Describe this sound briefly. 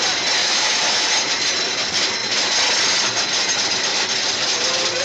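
Steel roller coaster train climbing its lift hill: a loud, steady mechanical noise from the train and lift.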